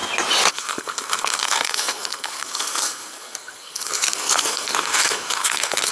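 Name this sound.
plastic packet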